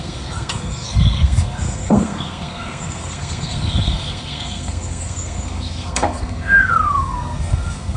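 Outdoor ambience with birds chirping, including one clear falling whistle near the end. A sharp knock comes about two seconds in, and a clack about six and a half seconds in as the tandoor's metal lid is lifted off.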